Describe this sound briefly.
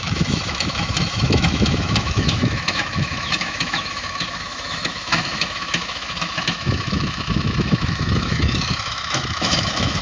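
Farm tractor's diesel engine running steadily under load as it drives a front-mounted wheat reaper through standing wheat. Its pitch dips and recovers a few times.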